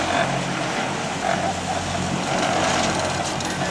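Chairlift running, with a steady low machinery hum.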